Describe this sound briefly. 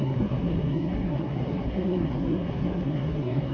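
Jet airliner's underwing turbofan engines running at idle, heard from inside the cabin.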